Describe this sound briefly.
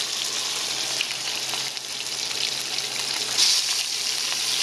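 Raw chicken pieces sizzling loudly in hot oil in a stainless steel pot.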